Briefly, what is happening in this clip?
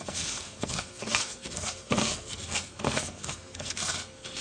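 A spatula stirring dry rice as it toasts in a pot.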